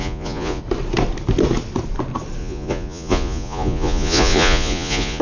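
Plastic shrink wrap being torn and crinkled off a sealed 2022 Topps Museum Collection box of trading cards: scattered crackles, a louder rip about four and a half seconds in, and a sharp snap just before the end.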